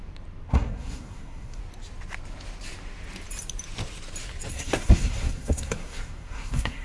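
Luggage being loaded into the open boot of a Suzuki car: clicks and rustling handling noise, keys jingling, and a heavy thump about five seconds in.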